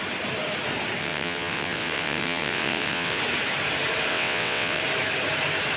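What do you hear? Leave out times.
Bottling-line machinery running on a factory floor.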